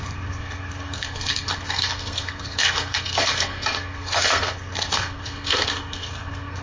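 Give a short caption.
Foil trading-card pack crinkling as it is handled and opened, with light clicks of cards.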